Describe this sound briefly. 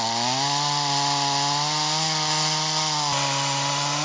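Small gas two-stroke carving chainsaw running as it cuts into ash wood, its engine pitch sagging and rising with the cut.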